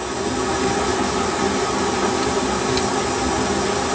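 Steady background hiss with a faint hum: room tone under a pause in the narration.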